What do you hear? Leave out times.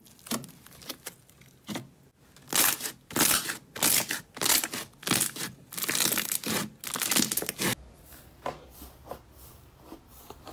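Hands squeezing and kneading slime.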